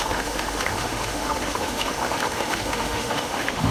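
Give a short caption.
Pot of meat in tomato sauce bubbling on the stove, with many small irregular pops, its liquid nearly cooked down.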